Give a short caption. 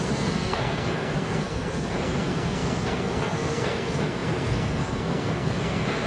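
NYC Subway train entering the station and rolling past along the platform: a steady rumble of steel wheels on the rails, with repeated clicks as the wheels cross rail joints.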